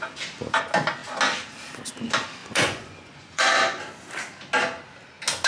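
A hammer striking the sheet-steel front radiator support of a car's body, a string of irregular sharp metallic knocks that break the spot-welded section loose. Several louder blows come near the end.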